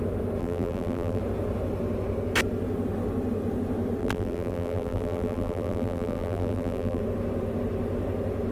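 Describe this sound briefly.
Diamond DA40 light aircraft's piston engine and propeller droning steadily as heard in the cabin.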